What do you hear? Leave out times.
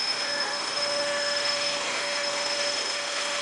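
Upright vacuum cleaner running steadily on carpet: a rushing of air with a steady mid-pitched hum and a high whine over it, unchanged throughout.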